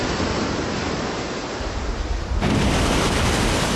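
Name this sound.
whale splash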